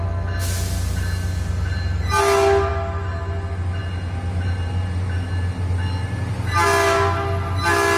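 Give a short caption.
Caltrain diesel locomotive's air horn sounding a series of blasts, two of them long and the others short, over the steady low rumble of the idling train.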